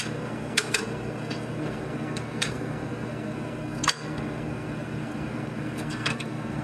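Metal tools clinking and knocking against a stuck alternator and its mounting bracket as it is worked loose: about six sharp, irregular clinks, the loudest about three and a half seconds in. A steady electric fan hum runs underneath.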